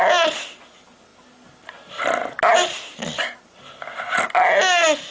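A dog making strange pitched vocal noises in three short bouts, the last one sliding down in pitch.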